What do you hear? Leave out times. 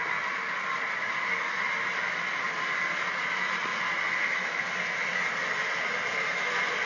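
Model railway train running on its track with a steady mechanical running sound.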